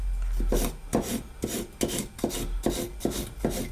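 Chef's knife slicing a red kapia pepper into julienne strips on a bamboo cutting board: about eight crisp cuts at an even pace, roughly two a second, each blade stroke tapping the wood.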